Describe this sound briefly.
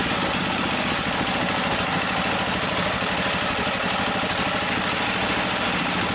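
Small single-cylinder stationary engine running steadily at an even speed just after starting.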